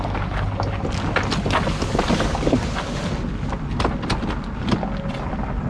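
Aircraft noise overhead, a steady rumbling drone whose upper hiss thins out about halfway through, with scattered knocks and clicks of handling mixed in.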